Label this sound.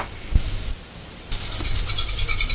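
brush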